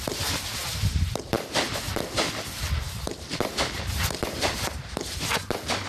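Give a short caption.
Spinning Salute 30-shot firework cake firing.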